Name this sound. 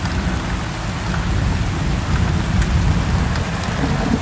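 rain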